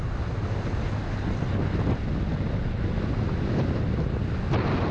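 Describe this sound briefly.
Wind buffeting the microphone of a camera mounted on a moving road bike.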